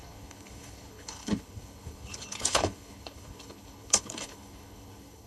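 Scattered light clicks and knocks, three of them louder, over a steady low hum.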